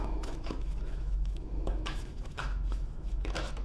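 Tarot cards being shuffled and handled: a run of irregular light clicks and snaps of card stock.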